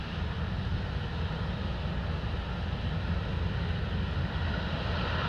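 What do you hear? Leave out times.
Claas Lexion 770 combine harvester running as it cuts wheat.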